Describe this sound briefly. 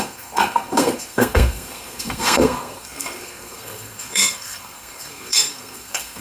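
Dishes and cutlery clattering: a run of knocks and rattles.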